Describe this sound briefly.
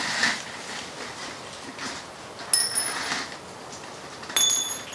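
Metal ash scoop scraping and tipping ash into a plastic bucket.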